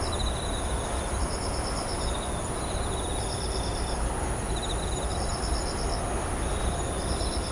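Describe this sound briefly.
Night insects singing together.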